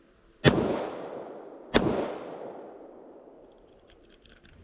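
Two shots from a Ruger Security-9 9mm pistol, about a second and a quarter apart, each trailing off in a long echo. A few faint clicks follow near the end.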